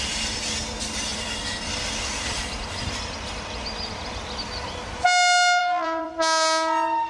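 Air horn of a WAG-9 electric locomotive sounding two loud blasts of about a second each near the end, the second deeper than the first. Before the horn there is only a steady background noise.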